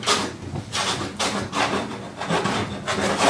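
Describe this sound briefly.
A metal cake knife spreading thick acrylic paint across a stretched canvas: a string of scraping strokes at an irregular pace.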